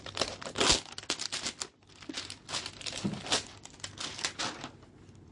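Packaging on a toy box crinkling and tearing as it is pulled open by hand: a quick run of short crackling rustles that dies down about five seconds in.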